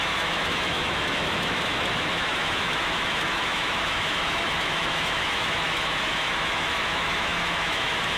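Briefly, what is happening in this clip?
Loud, steady static hiss from an FPV analog video link's audio channel, recorded at the ground receiver, with a few faint steady hum tones underneath.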